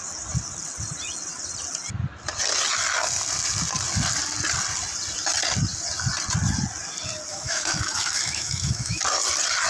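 Chicken pieces sizzling in oil in a clay pot while a metal spatula stirs them, with scraping sweeps and dull knocks against the pot.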